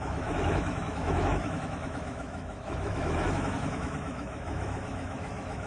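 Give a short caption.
An old FNM (Fenemê) truck's diesel engine running, its sound swelling louder several times as if the throttle is being blipped.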